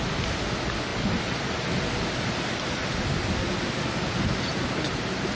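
Steady, faint outdoor ambience of a golf course: an even background hiss with no distinct sounds standing out.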